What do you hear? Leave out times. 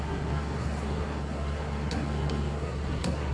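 Steady low hum with a handful of sharp metallic clicks from hand tools being worked on a motorcycle engine.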